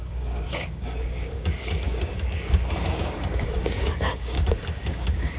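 Handling noise from a phone held close against a hoodie: scattered rustles, scrapes and small clicks over a low steady rumble.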